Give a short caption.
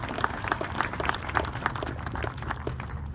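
Audience applauding.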